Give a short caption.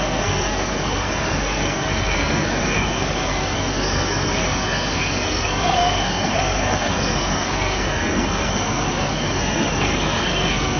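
Insect chorus: several steady, high-pitched trills at different pitches.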